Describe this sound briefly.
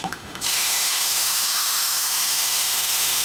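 Hot ghee tadka with cumin, mustard seeds, dried red chillies and curry leaves poured into boiled toor dal: a few light clicks.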